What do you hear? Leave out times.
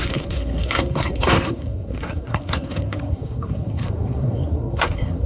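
Gill net running over the side of a fishing boat, its lead line and floats clicking and knocking irregularly against the hull, with a few louder knocks, over a steady low rumble.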